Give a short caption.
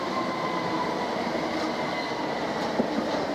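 Southern Class 377/6 Bombardier Electrostar electric multiple unit running past at close range: a steady rumble of wheels on rails with a faint whine slowly falling in pitch.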